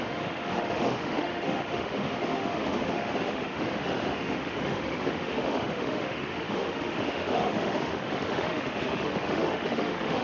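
Wind rushing over the microphone with a Harley-Davidson motorcycle's V-twin engine running underneath, riding along at a steady speed.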